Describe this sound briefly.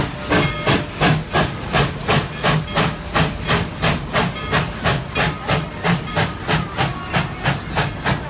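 Tweetsie Railroad's No. 190, a narrow-gauge Baldwin 4-6-0 steam locomotive, pulling away from a standstill.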